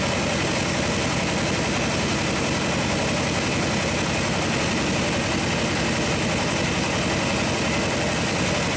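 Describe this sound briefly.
Large band sawmill running, its blade cutting lengthwise through a teak log with a steady, loud machine noise over a low hum.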